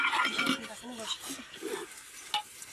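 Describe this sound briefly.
Metal spoon scraping and clinking against a steel bowl and a brass cooking pot as chopped food is spooned into the pot.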